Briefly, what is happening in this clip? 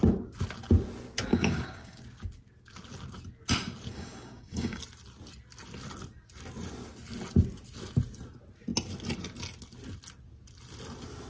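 A metal spoon mixing ground beef with eggs and oatmeal in a bowl: soft wet squelching with irregular clicks and knocks of the spoon against the bowl.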